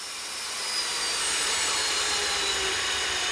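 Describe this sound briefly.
Polymak PM7WS 850-watt wall sander switched on and running free, unloaded.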